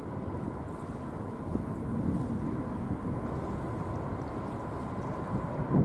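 Wind gusting across the microphone, with a thin steady whine under it from the distant jet engines of a taxiing Boeing 777-200ER. There is a stronger gust near the end.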